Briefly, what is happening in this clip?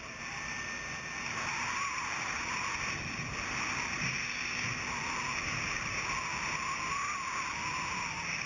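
Kawasaki Ultra 300LX jet ski running at speed: its supercharged four-cylinder engine together with the rush of water and wind.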